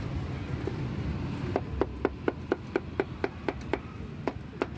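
Knife chopping on a cutting board: a run of about ten quick, even strikes, about four a second, starting near two seconds in, then a short pause and a few slower strikes. A steady low rumble underneath.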